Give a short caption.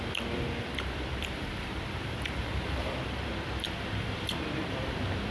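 Close-up eating sounds: a person chewing, with scattered sharp mouth clicks and lip smacks, over a steady low background rumble.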